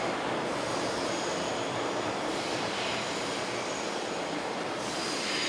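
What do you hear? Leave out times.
MTR M-Train metro train running through the station without stopping: a steady rumble of steel wheels on the rails, with high-pitched wheel squeals that come and go over and over.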